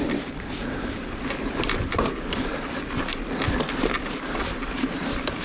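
Mountain bike rolling over rough ground: steady tyre and ride noise with irregular clicks and rattles from the bike.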